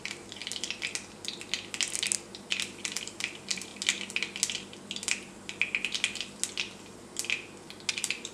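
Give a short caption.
Mustard seeds popping and spluttering in hot oil in a pan on low flame.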